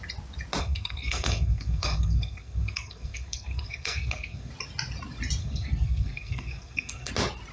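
A cat crunching dry kibble: irregular sharp crunching clicks, several in quick succession and a loud one near the end, over a low background rumble.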